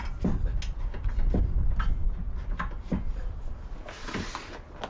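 Knocks and clicks of a Lagun table mount's metal post and clamp being handled and loosened on a plywood wall, a dozen or so separate taps, with a brief rustling scrape about four seconds in.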